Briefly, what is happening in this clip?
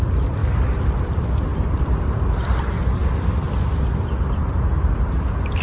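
Sea waves breaking and washing over the pebbles of a shingle beach: a steady low surf rumble.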